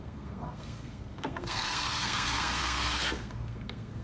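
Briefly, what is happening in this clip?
Electric screwdriver driving screws: two runs of its motor whirring.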